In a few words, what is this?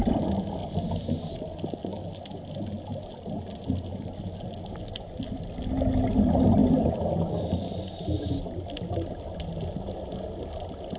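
underwater water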